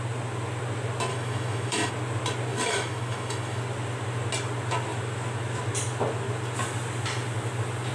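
A metal lid being lifted off a heavy kadai used as a steamer: several sharp metal clinks and knocks, the loudest about two and a half seconds in, over a steady low hum.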